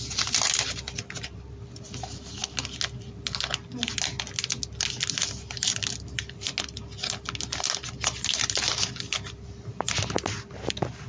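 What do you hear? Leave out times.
Plastic wrapper of a Cadbury Dairy Milk Silk Bubbly chocolate bar being torn open and crinkled by hand, with the paper-and-foil inner wrap rustling as it comes out.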